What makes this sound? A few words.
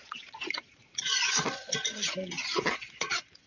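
stirring wok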